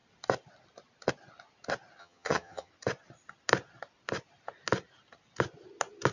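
Punch needle stabbing in and out of fabric stretched taut in an embroidery hoop: a steady run of short clicks, about two a second, one for each stitch.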